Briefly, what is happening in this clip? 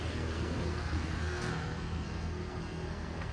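A motor engine running close by.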